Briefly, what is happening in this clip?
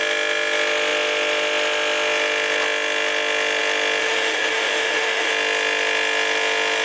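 Cylinder-sleeve press running steadily: its pump motor makes a loud, even hum as the ram pushes a sleeve into the bore of a six-cylinder diesel block.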